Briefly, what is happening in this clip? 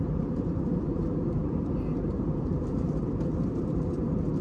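Steady cabin noise inside an Airbus A320neo in flight: the drone of its Pratt & Whitney PW1100G geared turbofan engines blended with the rush of air past the fuselage, with a faint steady hum.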